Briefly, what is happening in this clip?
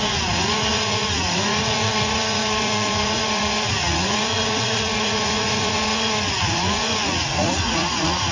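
Two-stroke chainsaw running at high revs while carving a wooden figure.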